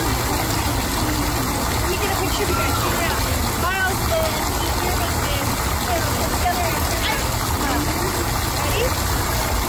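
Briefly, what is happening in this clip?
A water jet spraying from an artificial rock into a pool, a steady rushing and splashing of water, with faint distant voices of people chattering over it.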